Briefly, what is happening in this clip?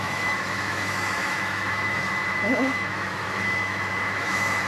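Hair dryer running steadily: a constant blowing rush with a steady high whine.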